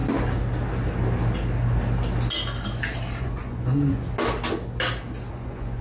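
Metal spoons and chopsticks clinking against a stainless steel bowl and metal tray while eating, with about four sharp clinks. The loudest comes about four seconds in.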